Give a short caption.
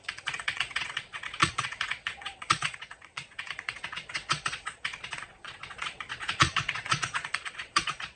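Continuous fast typing on an Ajazz AK820 Pro mechanical keyboard with Akko Neon keycaps: a dense stream of key clacks.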